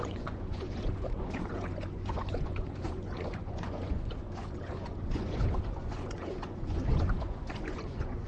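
Kayak-style double-bladed paddle strokes on a surfski: the blades dip and pull through lake water on alternate sides with splashing and dripping, over a steady low rumble of wind on the microphone.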